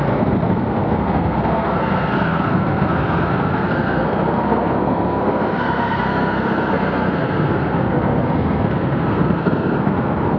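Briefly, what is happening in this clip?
Rental go-kart driven flat out around an indoor track, heard from the driver's helmet: a steady motor drone with a whine that wavers in pitch as it speeds up and slows, and brief tyre squeals through several corners.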